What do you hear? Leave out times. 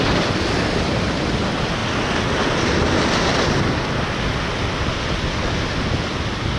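Ocean surf breaking and washing over rocks in a steady rush, swelling louder a few times as bigger waves come in, with wind buffeting the microphone.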